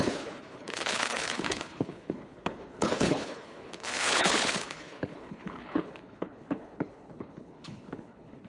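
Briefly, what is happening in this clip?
Aerial fireworks shells bursting overhead.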